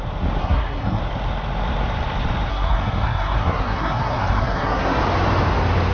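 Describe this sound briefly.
Large diesel harvest machinery, combine harvester and tractor engines, running under load in a corn field, with a steady rush of machine noise. The engine note shifts up and down several times as speed and load change.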